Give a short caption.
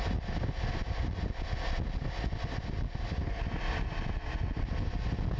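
Kawasaki Ninja 400 parallel-twin engine running steadily as the motorcycle rides at speed, under heavy wind rumble and road noise on the microphone.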